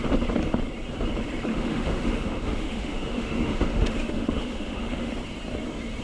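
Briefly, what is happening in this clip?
Santa Cruz Bronson mountain bike descending a dirt forest singletrack at speed: a steady rumble and hiss of tyres on dirt mixed with wind across the camera and the bike rattling.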